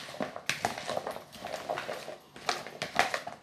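Oil-coated chopped vegetables being stirred and tossed with a metal spoon in a plastic bowl: irregular scrapes and clicks of the spoon and vegetable pieces against the bowl.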